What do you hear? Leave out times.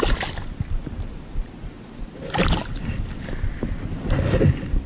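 A stick splashing in shallow, weedy water a few times.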